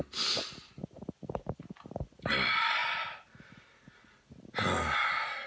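A man retching over a toilet, bringing up bile on an empty stomach during a bout of cyclic vomiting syndrome. A sharp breath is followed by a run of short gulping and gagging clicks, then two long, harsh heaves about two seconds apart.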